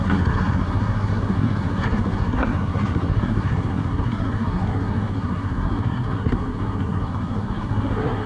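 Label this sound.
drone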